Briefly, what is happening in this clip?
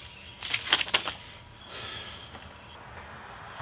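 Paper instruction sheets being handled and leafed through.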